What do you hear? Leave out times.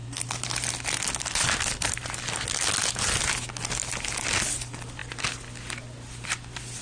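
Plastic postal mailer crinkling and being torn open by hand: irregular crackles and rips.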